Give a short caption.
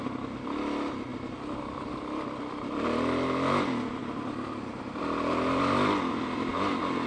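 Dirt bike engine running under way on a loose trail, its pitch rising and falling again and again as the throttle is opened and closed.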